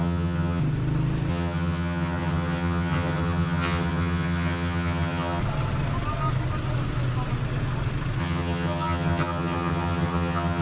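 A motor vehicle engine running steadily at idle, a continuous low hum, with people talking over it in the latter part.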